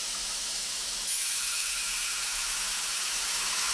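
Belt grinder with a 220-grit belt grinding the plunge line of a hardened steel knife blade held in a clamping jig: a steady hiss of abrasive on steel over the motor's hum. The hiss gets louder about a second in.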